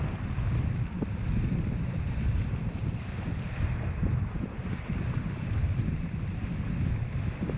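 Strong wind buffeting the microphone of a windsurfer's camera, a steady low rumble over the hiss of choppy water running under the board as it sails slowly.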